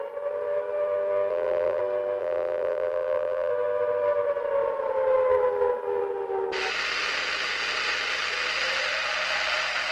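Several layered, siren-like wailing tones held and bending slowly up and down in pitch, part of a rock recording's intro. About six and a half seconds in they cut off suddenly and a loud, hissing wash of noise takes over.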